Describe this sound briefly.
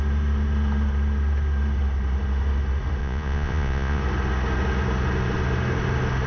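Triumph Tiger 1200's three-cylinder engine running steadily at low speed on a gravel road, its pitch rising and falling a little with the throttle.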